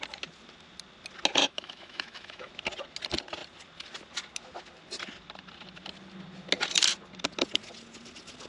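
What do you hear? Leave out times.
Handling noise from a plastic foot-switch housing and its small limit switch: scattered clicks, taps and scrapes of plastic and metal parts being fitted, with a screwdriver at a screw.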